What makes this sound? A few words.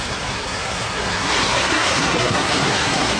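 waves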